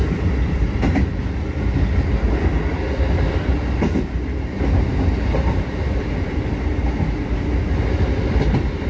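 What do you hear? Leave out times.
Kotoden 1200-series electric train running along the line, heard from inside the front cab: a steady rumble of wheels on rail, with a clack over a rail joint now and then.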